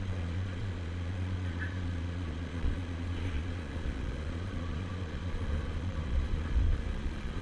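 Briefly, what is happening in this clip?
Caterpillar 345C long-front demolition excavator's diesel engine running steadily, heard from inside the cab. Over it come clanks and scraping of scrap steel worked by the Atlas Copco CC 4700 scrap shear.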